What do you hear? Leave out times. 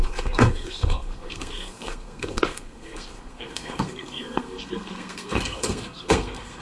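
Shrink-wrapped trading card boxes being lifted and set down on a table: a few dull thuds.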